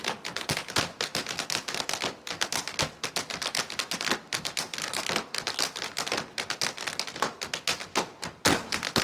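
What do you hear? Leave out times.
Irish dancers' shoes clicking and tapping rapidly and rhythmically on a stage, several dancers in step.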